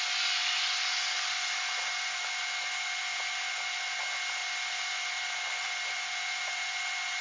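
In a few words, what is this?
hiss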